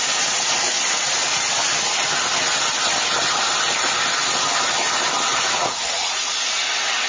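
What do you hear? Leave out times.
CNC air plasma torch cutting 1 mm sheet metal at 17 amps.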